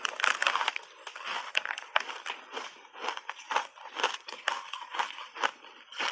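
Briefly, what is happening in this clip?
Close-miked biting and chewing of crunchy reshaped ice coated in matcha powder: a dense run of many small, sharp crunches and crackles.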